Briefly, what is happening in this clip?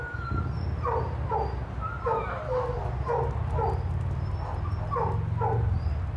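Several dogs barking in short, sharp yips.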